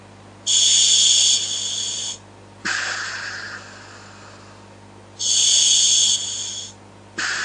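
Breathing through scuba regulators fitted to a hooded gas mask: two breath cycles, each a loud hiss of air through the regulator lasting about a second and a half, followed a moment later by a quieter breath that starts suddenly and fades away.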